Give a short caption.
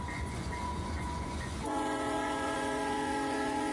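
Two GE B23-7 diesel locomotives approach and pass close by, their engines rumbling louder as they near.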